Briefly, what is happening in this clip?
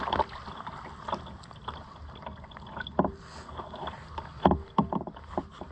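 A kayak being paddled on open water.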